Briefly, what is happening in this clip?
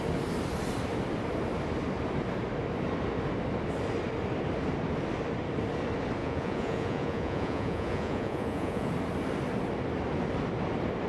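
Class 66 diesel locomotive passing with a freight train of covered hopper wagons.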